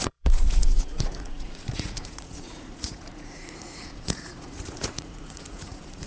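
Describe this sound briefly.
White slime squeezed, stretched and pulled apart by hand, giving scattered small crackles, pops and sticky tearing sounds.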